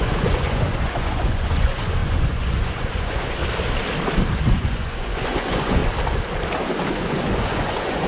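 Sea waves washing and breaking against the rocks, with strong wind buffeting the microphone; a steady, unbroken rush of water and wind.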